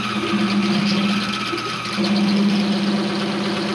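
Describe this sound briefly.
Drill press motor running while a step bit cuts a 7/8-inch hole through 3/16-inch 304 stainless steel plate, lubricated with water.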